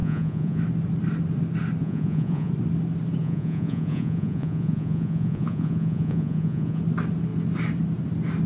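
Bernese mountain dog chewing and gnawing on a toy: a string of small soft clicks, about two a second at first, with a few sharper ones in the second half. A steady low hum runs underneath.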